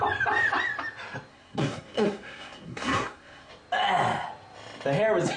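A man laughing in a quick run of short bursts, followed by a few scattered short vocal sounds and exclamations.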